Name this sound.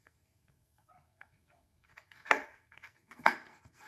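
box cutting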